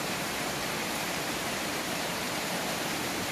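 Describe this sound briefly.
Steady rain falling on a wet paved yard and potted plants, an even hiss that does not let up.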